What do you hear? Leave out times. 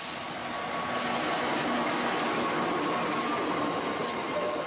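Diesel-electric locomotive hauling a passenger train, approaching on a curve and growing steadily louder.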